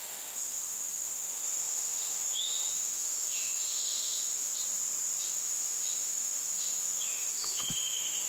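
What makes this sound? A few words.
insects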